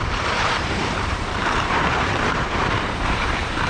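Skis sliding and scraping over packed snow on a downhill run, a hissing rush that swells and fades several times, mixed with wind noise on the microphone.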